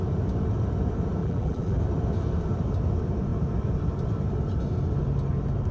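Car driving at speed, heard from inside the cabin: steady road and engine noise.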